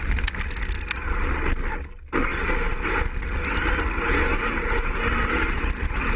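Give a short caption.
Traxxas X-Maxx 6x6 electric RC monster truck heard from a camera mounted on the truck, driving fast over gravel and grass.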